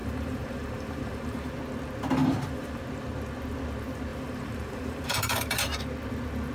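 Stovetop pot of soup simmering under a heap of spinach leaves over a steady low hum. There is a dull knock about two seconds in, and a quick run of sharp metal clinks about five seconds in, from a metal ladle against the stainless pot.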